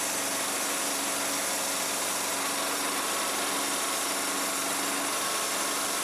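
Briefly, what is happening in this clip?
Small gasoline engine of a portable band sawmill running steadily, driving the band blade as it cuts a squared timber into 2x boards.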